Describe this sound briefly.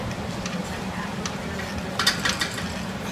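Scattered short ticks and creaks from the still rings' straps and cables under a gymnast's weight as he lowers into a held cross.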